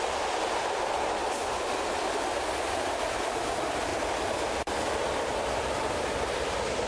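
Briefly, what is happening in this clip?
Regional passenger train running along the line, heard from inside the carriage: a steady running noise of wheels on rails, with a few faint clicks.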